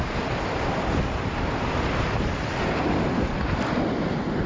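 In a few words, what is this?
whitewater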